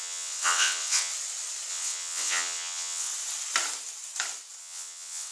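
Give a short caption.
Chicken filling with onion and tomato sizzling steadily in a non-stick frying pan while it is sautéed, with irregular scrapes and knocks as utensils work the mixture against the pan.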